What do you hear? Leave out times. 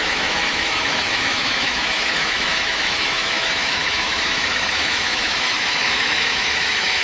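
Sawmill blade cutting lengthwise through a hard, dry log with a steady, unbroken sawing noise, the saw's motor running under load throughout.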